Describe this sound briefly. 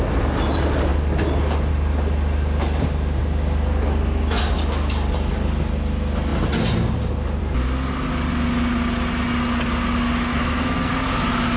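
Refuse truck's rear bin lift and compactor running on hydraulic power: a steady engine and hydraulic drone, with clanks and rattles as a wheelie bin is lifted and emptied into the hopper.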